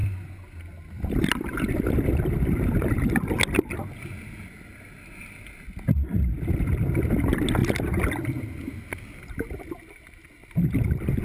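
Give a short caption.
Scuba diver's regulator breathing, heard underwater.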